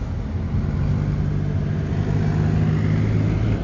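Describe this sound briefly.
Street traffic.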